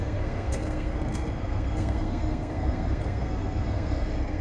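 Diesel freight locomotive running, a steady low engine rumble with a constant hum over it.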